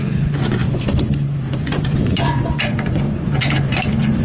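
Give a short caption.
Hand ratchet wrench clicking in bursts as the lower mounting bolt of a new front shock absorber is tightened, over the steady drone of a lawn mower engine running next door.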